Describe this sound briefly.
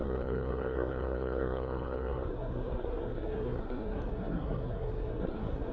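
Yamaha Y15ZR's 150cc single-cylinder engine running through a YYPang SD3 aftermarket exhaust on the move, over wind rumble.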